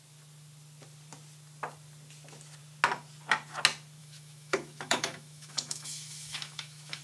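Loose sheets of paper being handled and leafed through, giving a series of irregular crisp rustles and clicks, the sharpest a little after three seconds in and again near five seconds. A steady low hum runs underneath.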